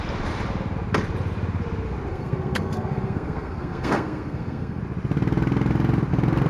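Onboard sound of a Honda 200cc single-cylinder four-stroke kart engine running as the kart slows into the pit lane after the chequered flag, with a few sharp knocks. The engine gets louder about five seconds in.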